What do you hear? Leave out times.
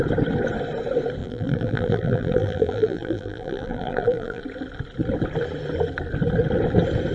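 Muffled underwater noise through a diving camera's housing.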